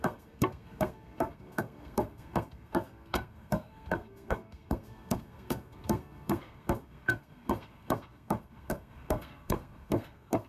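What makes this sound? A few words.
mortar and pestle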